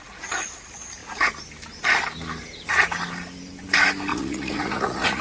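Rottweilers swimming and breathing hard, with short heavy breaths about once a second. A low steady hum comes in about halfway through.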